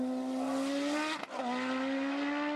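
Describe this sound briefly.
BMW M12 turbocharged four-cylinder engine of a Brabham BT52 Formula 1 car running hard on track.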